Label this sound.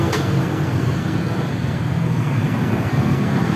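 vehicle engine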